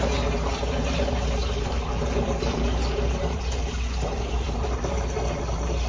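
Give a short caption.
Distilled water poured steadily through a funnel into a laser water chiller's reservoir, filling it up toward the normal mark on its level gauge.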